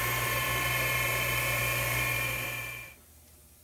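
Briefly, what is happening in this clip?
Surface grinder running, its abrasive wheel grinding steel ball-nut shim spacers: a steady high whine over a hiss.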